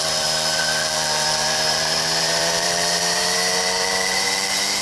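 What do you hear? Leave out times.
Puch Maxi moped's 50 cc single-cylinder two-stroke engine with a Proma GP exhaust, buzzing under way.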